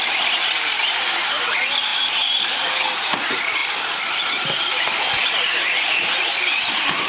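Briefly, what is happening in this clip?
Several radio-controlled 4WD short course trucks racing on a dirt track: a steady high-pitched motor whine that wavers up and down in pitch as they accelerate and brake, over a hiss of drivetrains and tyres on dirt.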